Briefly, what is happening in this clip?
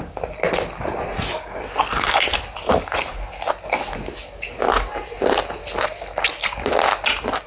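Close-miked eating: chewing and biting with wet mouth noises and irregular crunchy clicks, some bites louder than others, along with fingers mixing rice and curry on the plate.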